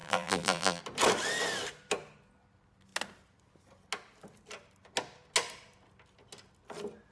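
DeWalt cordless drill with a socket backing out a 13 mm bolt: quick clicks and short bursts at first, then one run of under a second about one and a half seconds in, its pitch wavering with the load. After that, scattered clicks and knocks of the loosened metal chute parts being handled.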